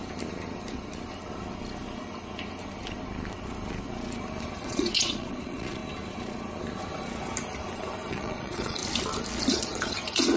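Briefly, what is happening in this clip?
Water running from a bathroom sink tap into the basin, a steady splashing hiss with a few sharp clicks or knocks.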